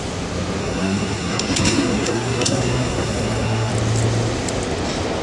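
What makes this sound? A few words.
car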